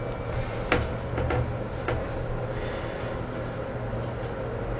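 Upper Deck hockey trading cards being handled: a faint rustle with a few light clicks as cards are picked up off a table mat and slid through a hand-held stack.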